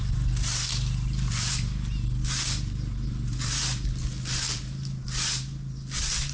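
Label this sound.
broom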